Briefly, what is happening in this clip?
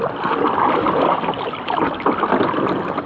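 Kayak paddle strokes in calm water.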